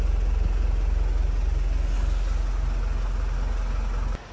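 Hino Dutro Euro 4 truck's diesel engine idling smoothly and steadily, heard inside the cab with the AC running. The sound cuts off abruptly near the end, leaving a faint steady hiss.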